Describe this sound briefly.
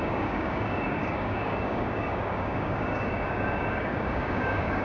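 Jet airliner engines running steadily, a broad rumble with a high whine over it, slowly getting louder.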